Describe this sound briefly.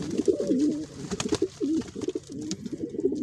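A loft full of fancy domestic pigeons cooing over one another, with scattered clicks and scratches.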